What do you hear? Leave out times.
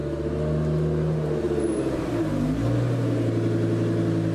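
Audi R8 V10 Plus's 5.2-litre V10 engine running as the car drives up and pulls into the garage.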